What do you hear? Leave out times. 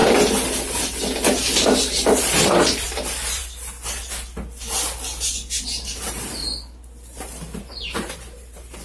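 Plastic grocery bags rustling in bursts as green tomatoes are emptied out of them into a chest freezer, with the tomatoes knocking and rolling against each other and the freezer walls.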